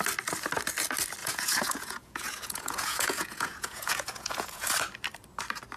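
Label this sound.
toy packaging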